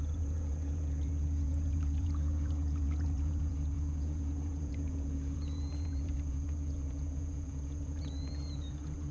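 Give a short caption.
Motor of a small fishing boat running steadily as it moves upstream: a low hum with a thin high whine over it.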